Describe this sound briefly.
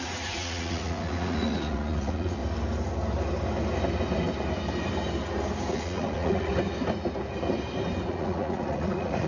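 Amtrak passenger train passing at speed close by.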